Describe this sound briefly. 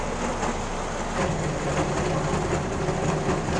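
Bakery dough roller machine (dough brake) running steadily, its motor and rollers rumbling as bread dough is passed through to knead it.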